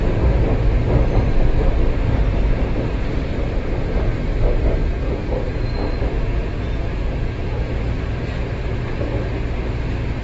Beitou, Taipei City - MRT
Inside the MRT, from Fuxinggang Station to Qiyan Station, Sony PCM D50 + Soundman OKM II
1 September 2013, ~16:00